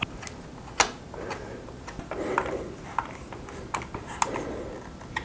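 A few faint, scattered clicks and soft handling sounds of a screwdriver tightening the AIO pump block's mounting thumb screws, over a steady low hiss.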